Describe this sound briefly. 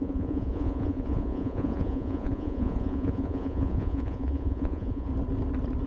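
Wind rushing over the microphone of a camera riding along in a bicycle race at speed: a steady low rumble and hiss that does not let up.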